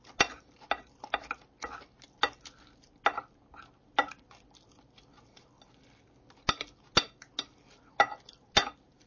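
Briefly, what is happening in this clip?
Wooden spoon clicking and scraping against a ceramic plate while scooping rice, in many sharp separate knocks.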